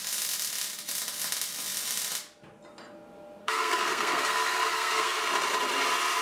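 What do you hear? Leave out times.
Metal shop work.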